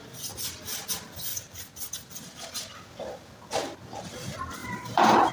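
A hand wiping and rubbing over a sanded teak tabletop in faint, quick strokes, then a louder brief scraping rustle about five seconds in and a dull knock just before the end.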